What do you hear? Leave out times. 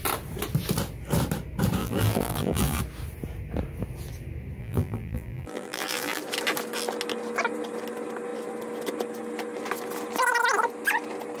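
Scissors scraping and snipping along packing tape on a cardboard carton, with rustling and small clicks.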